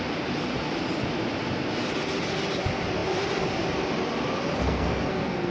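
Motorsport engines revving over a loud, continuous roar, their pitch rising and falling, most clearly near the end.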